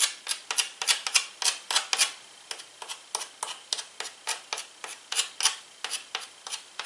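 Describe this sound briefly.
Chalk tapping and stroking on a black chalkboard as stars are dotted in.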